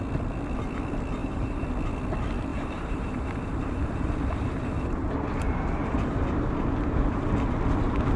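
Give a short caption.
Continuous rumbling noise of an electric mountain bike being ridden: tyres rolling and wind on the microphone.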